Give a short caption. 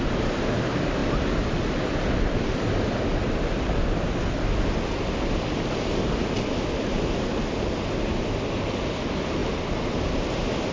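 Rough surf breaking and churning in a choppy inlet, with wind buffeting the microphone: a steady rushing noise.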